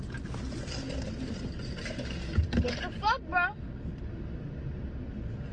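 Steady low rumble of a car's cabin. About three and a half seconds in, two short high-pitched vocal sounds from a young child, each rising and then falling in pitch.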